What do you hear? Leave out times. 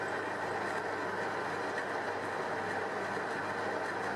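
Metal lathe running steadily with a gear whine, while a boring bar cuts inside the workpiece's bore.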